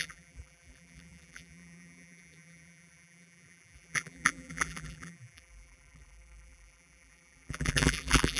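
Muffled underwater sound through a camera's waterproof housing: a low hum slowly falling in pitch, with a few knocks. Then, about seven seconds in, loud jostling and rushing water noise against the housing.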